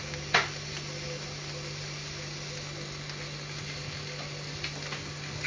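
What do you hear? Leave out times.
A thin crepe cooking in a frying pan with a faint steady sizzle and a low hum underneath. A few sharp clicks and taps come from the pan and crepe being handled.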